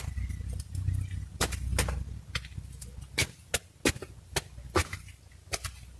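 Footsteps: a string of faint, sharp, irregular taps and clicks, roughly two a second, with a low rumble under the first few.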